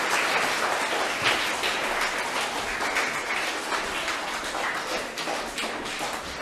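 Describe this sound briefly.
An audience applauding.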